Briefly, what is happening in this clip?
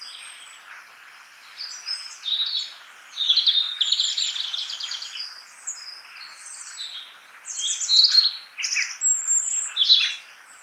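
Many small birds chirping and singing in quick, overlapping calls, over a faint steady hiss. Three sharp clicks.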